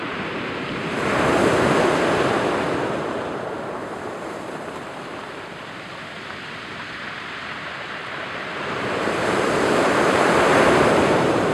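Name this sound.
ocean waves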